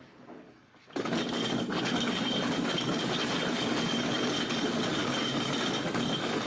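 Small wheels of a hand cart rolling over tiled paving, a steady rattling rumble that starts abruptly about half a second in as the cart is pushed off, with a thin high whine running along with it.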